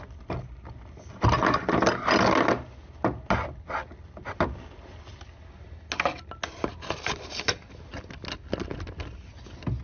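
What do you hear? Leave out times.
Hand tools and engine parts being handled during a spark plug change: scattered clicks and knocks.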